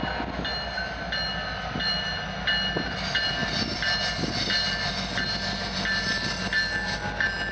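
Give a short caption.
Union Pacific freight train passing close by.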